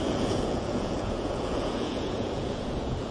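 Sea surf washing steadily onto the shore, with wind rumbling on the microphone.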